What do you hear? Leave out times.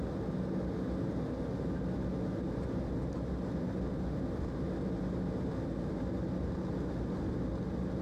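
Cabin noise inside an Embraer 190 taxiing, heard from a seat over the wing: a steady hum from its General Electric CF34-10E turbofans at taxi power, with a constant low tone.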